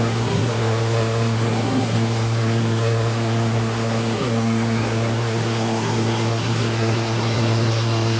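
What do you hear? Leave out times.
A New York City subway train of R160 cars standing at the platform, its air conditioning and onboard equipment giving a steady hum with a strong low drone and a few faint tones that come and go.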